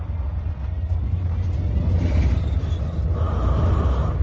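Diesel locomotive engine running, a deep steady rumble that grows louder.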